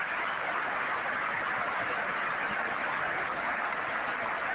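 Large stadium crowd applauding, a steady, even clatter of many hands.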